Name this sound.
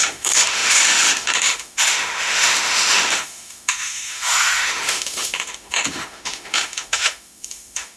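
plastic toy parts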